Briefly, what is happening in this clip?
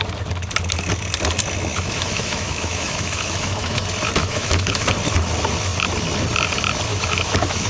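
Bicycle riding on a gravel road: tyres crunching over loose gravel with many scattered clicks and rattles over a steady low rumble.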